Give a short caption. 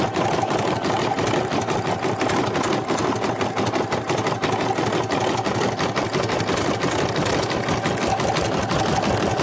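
Brother SE1800 embroidery machine stitching a satin-stitch border around fabric appliqué, its needle running in a fast, steady rhythm of rapid clattering strokes.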